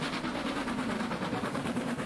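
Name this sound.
steam train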